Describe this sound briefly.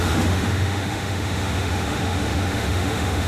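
Diesel engine of a GEK-class diesel-electric locomotive running steadily at close range: a deep, even hum with a steady higher tone over it.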